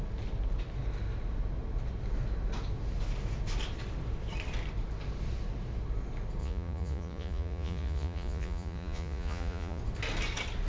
Oxford Brookes University, Gypsy Lane, Oxford - Brookes Library Quiet Space
Short 10-minute meditation in the 'Silent Space' of the library at Oxford Brookes University (spaced pair of Sennheiser 8020s with SD MixPre6).